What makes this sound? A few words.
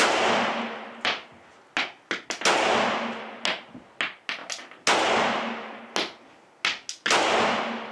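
pistol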